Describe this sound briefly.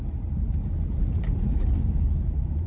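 Car driving along a paved road, heard from inside the cabin: a steady low rumble of tyres and engine.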